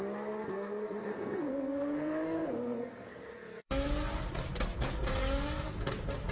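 Nissan GT-R's twin-turbo V6 exhaust under hard acceleration, the pitch climbing and dropping back at each upshift. After a sudden cut, a GT-R's engine is heard accelerating at speed from a following car, under loud rushing wind and road noise with sharp crackles.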